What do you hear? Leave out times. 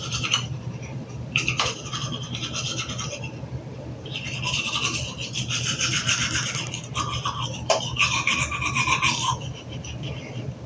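Manual toothbrush scrubbing teeth with quick back-and-forth strokes, faint and scratchy, in several bursts with short pauses between them.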